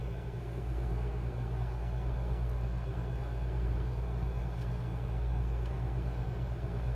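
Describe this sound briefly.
Steady low hum, like a small fan or mains-powered bench equipment, with a few faint ticks from handling.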